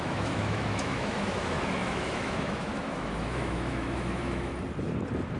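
Road traffic: a car's engine and tyre noise going past, with the hiss dying away about five seconds in.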